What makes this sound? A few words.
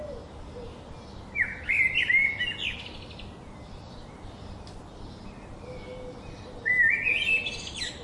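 bird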